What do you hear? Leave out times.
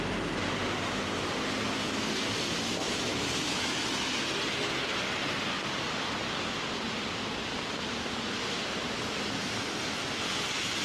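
Heavy rain falling steadily, with traffic swishing past on wet roads several times.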